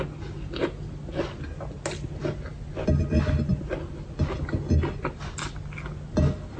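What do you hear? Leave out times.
A person biting and chewing a crisp lettuce-wrap taco filled with meat, giving faint, irregular crunches and mouth clicks.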